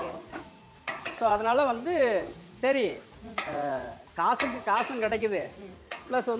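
A long steel ladle stirring and scraping through onion-and-tomato masala frying in oil in a large pot, in repeated strokes that each give a short squealing scrape over a steady sizzle.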